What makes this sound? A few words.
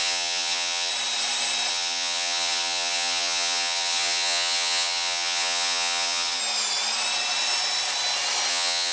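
electric drill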